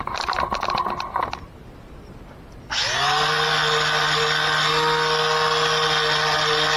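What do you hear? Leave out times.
Draper Storm Force belt and disc sander grinding a wooden piece on its belt, loud over the motor hum.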